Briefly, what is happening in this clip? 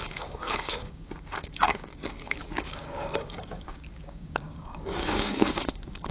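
Close-miked eating of spicy instant ramyeon noodles.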